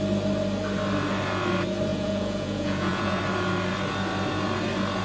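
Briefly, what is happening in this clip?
Bench grinder motor running with a steady hum, while a small metal part is pressed against the spinning wheel again and again.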